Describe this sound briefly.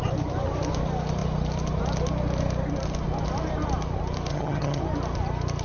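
Racing horses trotting on asphalt, their hooves clip-clopping steadily as they pull light two-wheeled racing carts, over a constant low engine hum from the vehicle running ahead of them. Voices shout throughout.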